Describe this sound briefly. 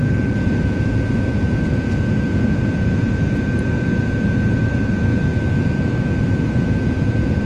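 Steady cabin roar of a Boeing 737-700 in flight, heard from a window seat: engine and airflow noise with a steady high whine running over it.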